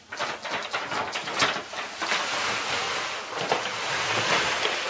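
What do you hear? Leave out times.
Brown paper bag carrying a cat being dragged over a rug, a rough scraping rustle of paper that comes and goes with the pulls, with a few sharper crackles of the bag.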